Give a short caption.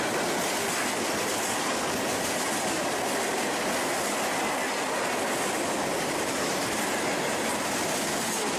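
Freight train passing close at speed.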